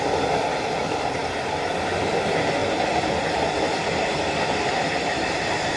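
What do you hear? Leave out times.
Several OO gauge model trains running at once, with a steady whirring of small electric motors and wheels rolling on the track.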